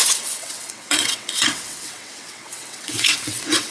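A handful of light clacks and taps with a little paper rustle: a stack of banknotes being set into a clear plastic cash holder and a notebook being handled on a wooden tabletop.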